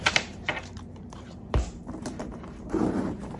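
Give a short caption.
Rustling and crinkling of a cloth dust bag and crumpled wrapping, with scattered clicks and taps, as a leather handbag is unpacked and handled on a desk.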